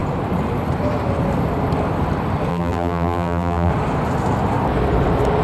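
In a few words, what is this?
ambient noise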